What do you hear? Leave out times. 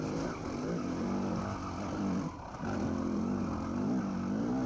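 Dirt bike engine racing over an off-road course.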